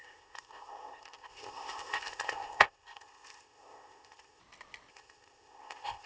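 Handling noise from a camera being moved and set on its stand: scattered clicks and rustles, with one sharp knock about two and a half seconds in.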